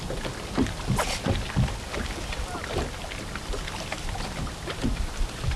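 Water lapping against a bass boat's hull, with scattered light knocks and taps, most of them in the first two seconds.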